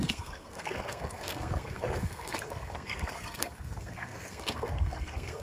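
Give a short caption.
Eddyline Skylark sit-inside kayak being paddled through choppy water: irregular splashes of the paddle blades and water slapping against the hull. Wind gusts buffet the microphone several times.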